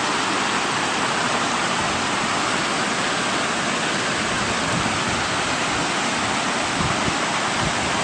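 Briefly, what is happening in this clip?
Water rushing over a low river weir: a steady, even roar of white water.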